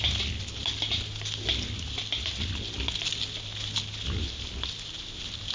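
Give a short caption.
White-lipped peccaries moving through dry leaf litter: scattered crackles, clicks and rustles from their hooves and snouts on the forest floor, over a steady low hum and a steady high hiss.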